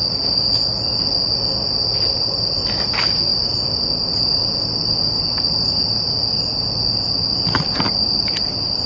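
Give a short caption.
A chorus of night insects, crickets or cicadas: one steady high-pitched drone with a faster pulsing trill above it, and a few faint clicks.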